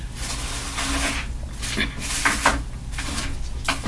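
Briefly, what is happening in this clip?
Scattered clicks, knocks and rustling of objects being handled and moved about, over a steady low hum.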